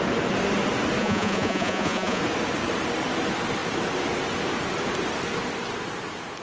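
Rumble of a departing Nagoya subway train dying away down the tunnel, an even roar of wheels on rail echoing in the underground station that slowly weakens, then fades out completely near the end.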